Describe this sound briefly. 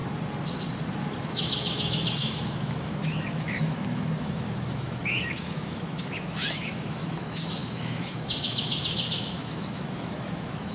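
Birdsong.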